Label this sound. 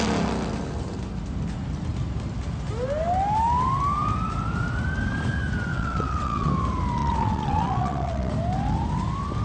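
siren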